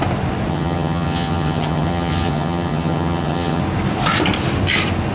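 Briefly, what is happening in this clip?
Steady low background hum with a faint steady tone. A few faint handling noises.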